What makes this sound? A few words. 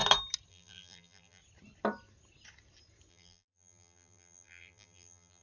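meat grinder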